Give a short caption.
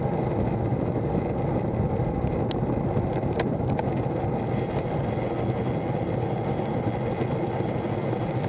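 Steady wind and road rumble on a camera riding on a moving bicycle.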